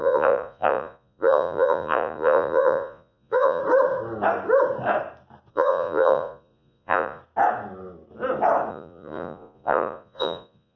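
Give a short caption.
Irish wolfhound puppy barking and yowling, "talking" in a run of pitched, wavering vocal bursts.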